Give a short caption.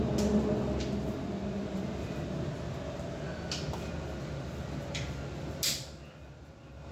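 Inside a moving light-rail tram: a steady low running rumble with a faint steady whine.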